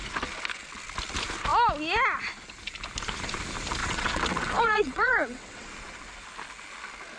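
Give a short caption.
A 2019 YT Capra mountain bike riding fast down a rough dirt and rock trail: tyres on dirt, frame and chain rattling over roots and rocks, and wind rushing on the microphone.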